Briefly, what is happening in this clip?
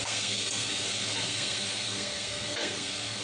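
Leafy greens (saag) sizzling steadily in a steel kadai over a gas burner.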